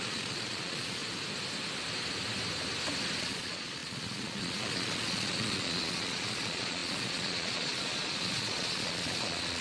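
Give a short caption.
Severe storm: heavy rain and strong wind make a loud, steady rushing.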